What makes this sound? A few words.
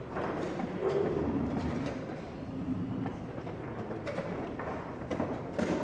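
chess pieces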